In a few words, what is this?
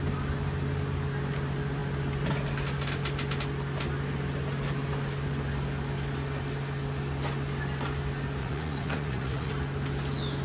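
machine hum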